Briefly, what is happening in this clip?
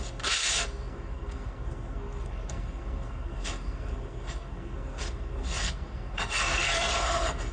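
Steel palette knife scraping and spreading thick oil paint across the mulling plate: about ten short, sharp scrapes in quick pairs and groups.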